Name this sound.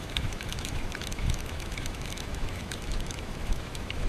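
footsteps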